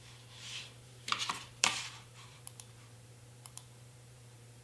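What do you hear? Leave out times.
Computer mouse clicking.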